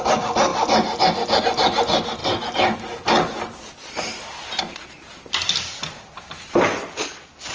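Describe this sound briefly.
Coping saw cutting through wood in rapid back-and-forth strokes, the thin blade ringing as it rasps.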